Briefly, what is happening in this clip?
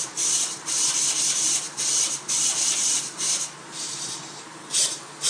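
Small Dynamixel servo motors whirring in short, choppy bursts as a robot's gripper arm and joints move.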